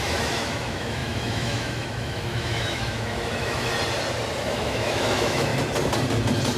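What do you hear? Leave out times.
Double-stack intermodal well cars rolling past on steel wheels: a steady loud rumble and hiss of wheels on rail, with bursts of sharp clacking.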